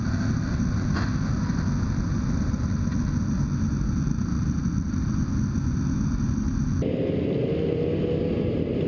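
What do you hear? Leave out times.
Motorcycle engine running and revving as the bike is ridden, heard from a camera mounted on the bike, its pitch rising and falling with the throttle.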